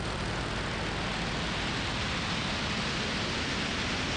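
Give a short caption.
Heavy wind rush over a wing-mounted microphone in flight, with the Yak-52's nine-cylinder radial engine running steadily beneath it.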